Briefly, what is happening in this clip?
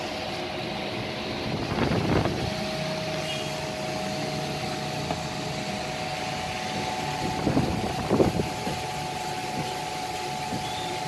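A few soft knocks and rubs as a hand shifts a titanium dual exhaust on a tabletop.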